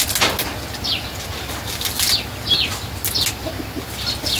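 Fresh green herbs being snapped and torn by hand into a clay mortar, a handful of short crisp snaps. Small birds chirp briefly in the background.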